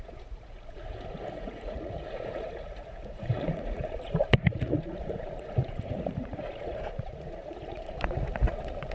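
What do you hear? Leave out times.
Water sloshing and gurgling around a camera held at and below the sea surface while snorkeling, a steady wash with a few brief louder surges.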